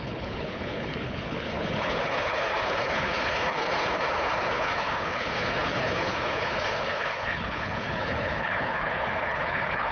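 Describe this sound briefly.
Jet engines of a four-engined Boeing 747 landing.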